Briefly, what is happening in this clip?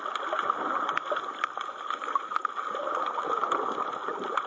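Underwater ambience.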